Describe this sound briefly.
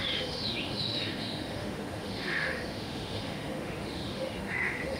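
A chorus of wild birds chirping and calling, with many short calls overlapping throughout over a steady background hiss.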